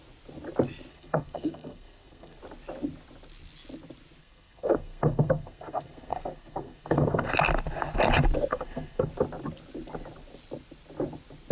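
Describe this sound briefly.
Irregular knocks and clicks from the rod, reel and plastic hull of a Hobie Outback fishing kayak while a fish is fought on a bent rod.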